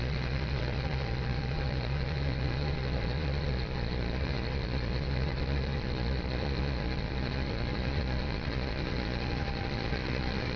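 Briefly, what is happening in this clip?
Diesel railcar running along the line, heard from inside the passenger cabin: a steady, loud engine drone with rail and running noise underneath.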